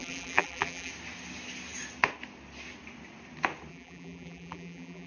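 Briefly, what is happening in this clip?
Chef's knife cutting through a red chili onto a plastic cutting board.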